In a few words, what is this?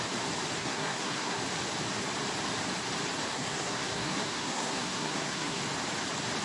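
noise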